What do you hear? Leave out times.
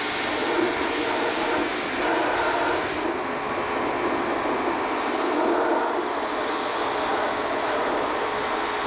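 Pressure washer running steadily, its high-pressure water jet hissing against the mud on a tractor's tyre and body.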